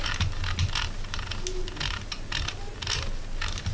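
The rotary encoder knob of a ZK-4KX buck-boost converter module is being turned, giving a string of quick, uneven clicks as the output voltage is stepped up.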